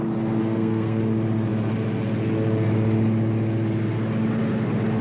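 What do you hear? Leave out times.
Riding lawn mower's engine running steadily while mowing grass, a continuous drone that swells and dips slightly as it goes.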